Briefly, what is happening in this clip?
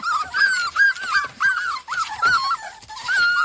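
A litter of young puppies whining and squeaking nonstop, many short, high cries that bend in pitch and overlap one another.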